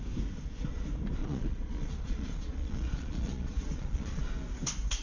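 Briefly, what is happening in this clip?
Footsteps crunching on gravel with gear rustling, over a steady low rumble.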